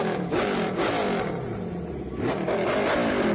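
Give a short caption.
Engines revving up and down across a run of short clips, the pitch rising and falling again and again.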